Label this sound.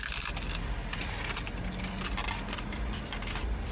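chewing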